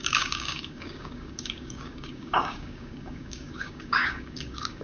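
Biting into and chewing crunchy fried chicken-skin chicharon: a loud crunch on the first bite, then scattered crunches as it is chewed.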